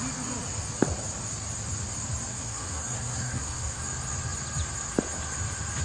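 Steady high-pitched drone of an insect chorus over faint open-air hiss, with a sharp click about a second in and a softer one about five seconds in.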